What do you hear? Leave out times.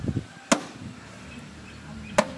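Ball of maida dough being kneaded by hand and slapped down onto a plate.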